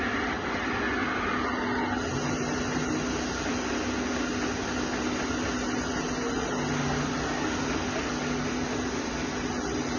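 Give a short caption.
Nexturn LX-20B Swiss-type CNC lathe running with a steady machine hum.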